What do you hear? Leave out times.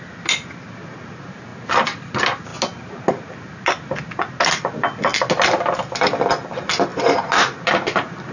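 Small metal parts of an ABU Ambassadeur 4600 CA baitcasting reel clicking and clinking as the reel is taken apart: many sharp, irregular taps and clinks, some in quick clusters.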